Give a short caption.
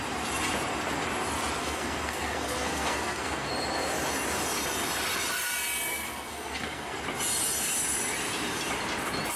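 Loaded scrap gondola cars of a heavy freight train rolling past on the rails, steel wheels squealing with steady high-pitched tones over continuous rumbling and rattling.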